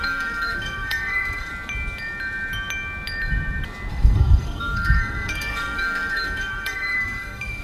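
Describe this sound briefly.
Wind chimes ringing irregularly, many overlapping metallic tones that fade slowly.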